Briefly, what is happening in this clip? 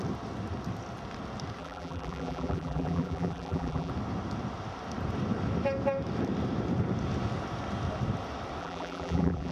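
A First Great Western High Speed Train (InterCity 125) running past, wheels rumbling on the rails and the Class 43 power car's diesel engine droning.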